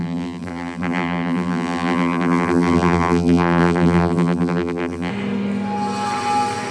Prag, Tschechische Republik, Sokolska - musique concréte
what was to hear in the yard of sokolska28 at this very evening
Nové Město, Praha-Praha, Czech Republic, 30 April